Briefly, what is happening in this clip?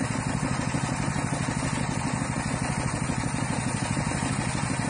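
Compressed-air paint spray gun hissing steadily as paint is sprayed onto a truck bumper, over a motor running with a fast, even pulse.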